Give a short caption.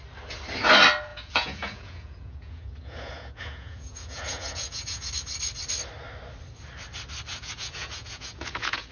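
A blade scraping wet hair off a scalp as a head is shaved by hand: a long series of short rasping strokes, some louder than others.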